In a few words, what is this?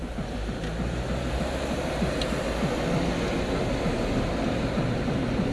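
car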